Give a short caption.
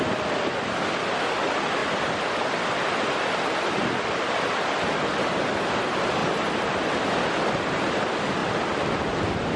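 Steady rushing roar of white-water rapids pouring over granite ledges at Screw Auger Falls on the Bear River.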